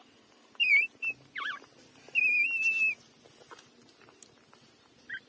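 Newborn puppies squeaking and whining in short, high-pitched, wavering cries, about five of them. The longest is a drawn-out squeal about two and a half seconds in, and one brief squeak comes near the end.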